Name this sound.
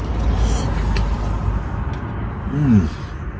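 road traffic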